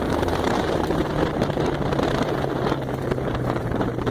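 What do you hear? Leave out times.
Small engine of an off-road buggy running steadily at speed over a dirt track, with wind noise on the microphone.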